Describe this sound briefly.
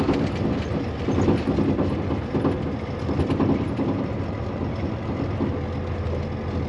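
Inside a tractor-trailer cab driving slowly over a rough, rutted gravel road. The diesel engine runs steadily under constant rattling and knocking from the cab and trailer jolting over the bumps.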